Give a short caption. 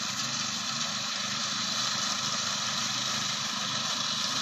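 Engine of a rice-harvesting machine running steadily, with a dense mechanical noise over its low hum.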